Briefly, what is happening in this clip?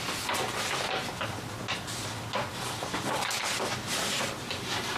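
Desk handling noises.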